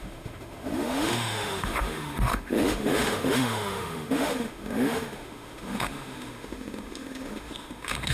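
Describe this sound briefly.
Dirt bike engine revving up and down as it is ridden over rough ground, pitch rising and falling with the throttle.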